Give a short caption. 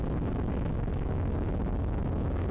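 Airbus A319 on its takeoff roll heard from inside the cabin over the wing: a loud, steady jet-engine and runway rumble, heavily distorted by an overloaded microphone.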